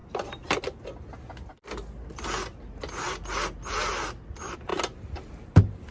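A screwdriver driving screws into the metal heating-element mount of a turbo broiler lid: a run of short, irregular scraping, ratcheting strokes, broken briefly about one and a half seconds in, with a sharp knock at the very end.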